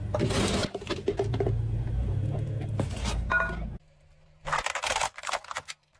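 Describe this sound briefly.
A car tyre rolling over and crushing plastic objects, in three separate runs of cracking and snapping plastic.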